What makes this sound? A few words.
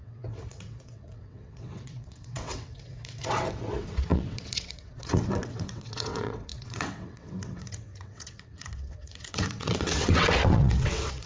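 plastic wrap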